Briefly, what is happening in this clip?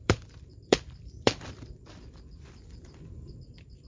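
A knife being batoned down through an upright stick of wood, its spine struck with a wooden baton to split it.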